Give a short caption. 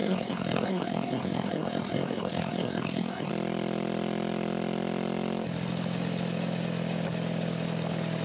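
Suzuki GS500's parallel-twin engine heard through an aftermarket Akrapovic exhaust, recorded close to the tailpipe under the licence plate while riding. The engine note climbs through the gears, with brief breaks at the shifts.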